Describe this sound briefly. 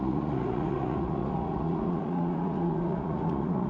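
Electric go-kart driving laps, heard from the driver's seat: the motor's whine steps up and down in pitch with speed over a steady rumble.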